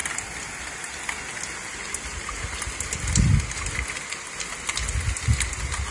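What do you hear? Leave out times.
Heavy rain falling steadily, with drops ticking on window glass.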